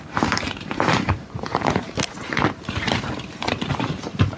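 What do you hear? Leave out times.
Plastic ball-pit balls clattering and a plastic paddling pool crinkling as cocker spaniel puppies scramble and tug about in it: irregular clicks and rustles.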